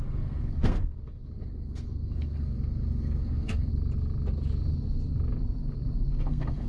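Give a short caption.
Mercedes-Benz Actros truck engine running steadily, heard from inside the cab as the truck rolls over a rough quarry track, with a few sharp knocks and rattles from the cab over the bumps.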